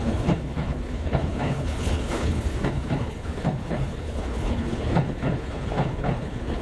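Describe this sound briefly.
Hanshin electric train running past a station platform, its wheels clacking over the rail joints in an uneven series of clicks over a steady rumble.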